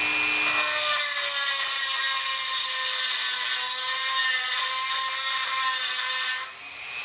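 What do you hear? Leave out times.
Dremel 4000 rotary tool with a porting bit grinding metal while port matching an 80cc two-stroke bicycle engine. It makes a high steady whine whose tone shifts as the bit is pressed into the port and eased off.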